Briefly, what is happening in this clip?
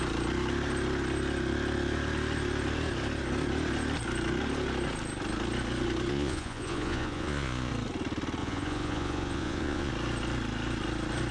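Dual-sport motorcycle engine running steadily under way.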